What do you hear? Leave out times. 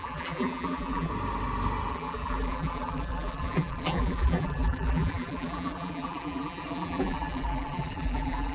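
A motor vehicle's engine running with a steady low rumble, a few light clicks over it.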